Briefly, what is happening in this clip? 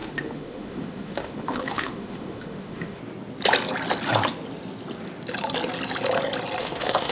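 Water pouring from a plastic pitcher into a plastic tub, a faint trickle and splash, with a few brief louder bursts.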